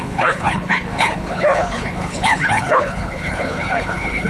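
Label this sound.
dog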